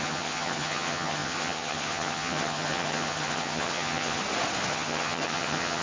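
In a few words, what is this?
flowing water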